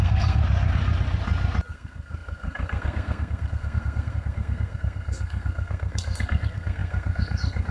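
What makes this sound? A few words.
tractor engine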